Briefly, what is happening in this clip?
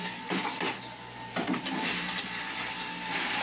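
Jack LaLanne Power Juicer's centrifugal motor running steadily while apple and beet pieces are pushed down the chute.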